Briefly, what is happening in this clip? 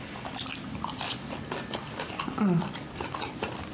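Close-miked chewing and eating: food being bitten and chewed, with small clicks of plastic forks on takeout containers.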